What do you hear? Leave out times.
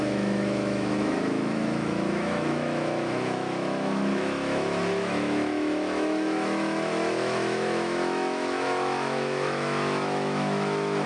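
A 427 cu in LS3 stroker V8 with Holley Sniper EFI running on an engine dyno.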